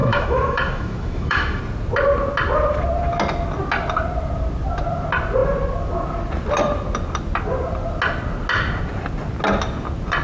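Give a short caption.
Sharp, irregular metallic clicks and clinks of a curved 12 mm box wrench working the transfer case filler plug on a Nissan Murano. Between the clicks an animal makes short whining calls again and again.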